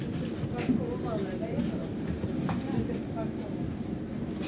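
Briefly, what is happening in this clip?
Interior noise of a Tatra T3 tram: a steady rumble with scattered clicks and knocks.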